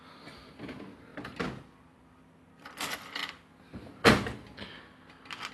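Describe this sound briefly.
Scattered small clicks and taps of a brass padlock cylinder, its key and a plug follower being handled during disassembly.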